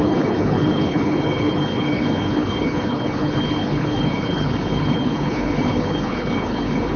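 Steady industrial din of a steel-bar induction hardening and tempering line running, with a thin high whine and a low hum held through it.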